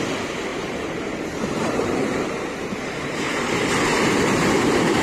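Sea surf washing ashore, with wind on the microphone. The surf swells louder about three and a half seconds in.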